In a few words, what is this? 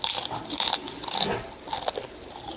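chewing chips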